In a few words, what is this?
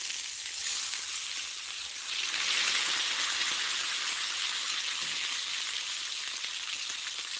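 frying steak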